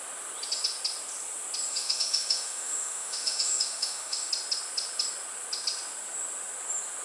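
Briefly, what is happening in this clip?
Insects stridulating: a steady high-pitched buzz.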